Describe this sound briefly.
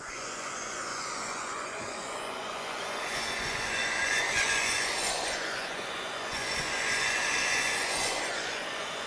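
DeWalt Atomic 20V brushless 4-1/2" circular saw making several crosscuts in a row through MDF. Its whine falls away and rises again between cuts, over the steady rush of a Festool dust extractor drawing the dust off through the saw's dust port.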